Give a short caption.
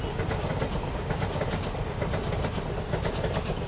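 A train passing close by, its wheels clattering rapidly over the rail joints.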